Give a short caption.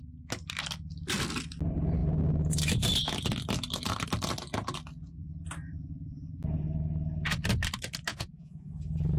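A car tyre slowly rolling over and crushing brittle plastic objects, with repeated bouts of sharp cracking and crunching. Under it runs the low, steady hum of the car's idling engine.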